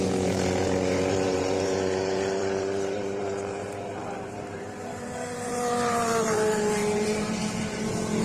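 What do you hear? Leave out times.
Classic racing motorcycles passing one after another at speed, engines running at high revs. The engine pitch falls as each bike goes by and rises again as the next comes on.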